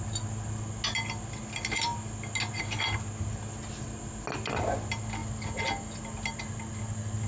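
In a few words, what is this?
hand tools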